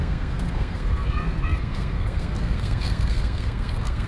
中央公園, Hsinchu City - Walking in the Park
Walking in the Park, traffic sound, birds sound, Childrens play area, Binaural recordings, Sony PCM D100+ Soundman OKM II